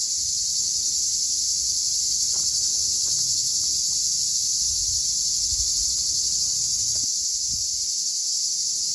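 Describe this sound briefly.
Steady, high-pitched chorus of insects in a rice paddy, unbroken throughout.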